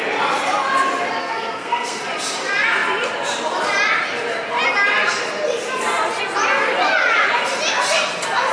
Breda, Nederlands - Breda station
During the time of a delayed train, sounds of the Breda station. Entering the station, people talking about the delayed trains, noisy sounds of the gates, and after this, a long ballet of passing trains, accompanied with endless announcements.